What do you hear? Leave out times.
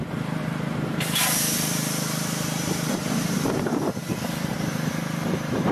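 Vehicle engine idling steadily, a low even hum.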